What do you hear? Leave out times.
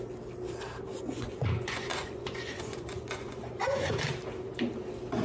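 Knife cutting raw potatoes into sticks on a plastic cutting board.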